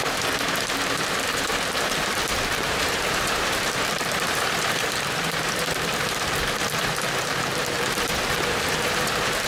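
Steady light rain falling, a soft hiss with scattered drops ticking close by.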